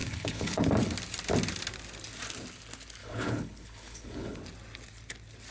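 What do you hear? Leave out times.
Hands mixing and squeezing glossy slime loaded with foam beads in a glass dish.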